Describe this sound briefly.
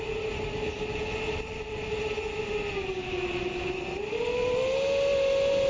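Electric motors and propellers of a camera drone, heard from its onboard camera as a steady whine.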